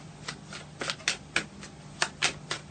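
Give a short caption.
Tarot deck being shuffled by hand, the cards slapping together in a run of quick, irregular clicks.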